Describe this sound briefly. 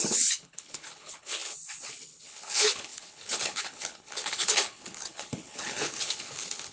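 Latex modelling balloons being twisted and handled, a run of short squeaky, scratchy rubbing strokes.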